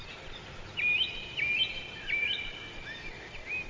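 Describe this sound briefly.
Many small birds chirping and twittering, with quick rising and falling notes scattered throughout, over steady background noise.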